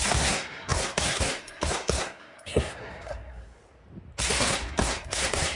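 Handgun shots from two shooters firing side by side: a fast string of overlapping shots just after the start, a single shot a little before the middle, and another fast string in the last second and a half.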